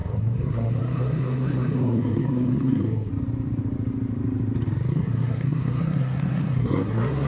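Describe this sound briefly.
Honda Grom's small single-cylinder four-stroke engine running at low speed, its pitch rising and falling again and again as the throttle is opened and closed in stop-and-go riding.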